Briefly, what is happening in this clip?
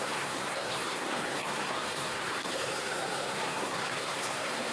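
Shallow stream steadily trickling over rocks.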